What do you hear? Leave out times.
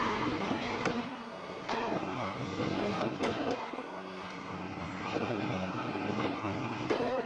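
Combat robots battling: a shell spinner's spinning weapon and the drive motors give a steady mechanical whirr with a faint whine, broken by sharp metal clanks of impacts.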